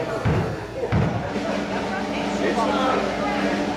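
Indistinct talking in a room, with two dull thumps about half a second and a second in, over a steady low hum.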